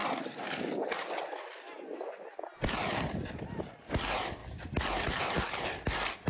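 A string of about ten gunshots fired at a running wild boar in a driven hunt: a few spaced shots, then rapid shots one after another near the end.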